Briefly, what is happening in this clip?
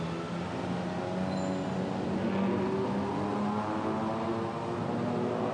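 Street traffic on wet asphalt: motorbikes and cars pull away from a junction, their engines rising in pitch in three waves.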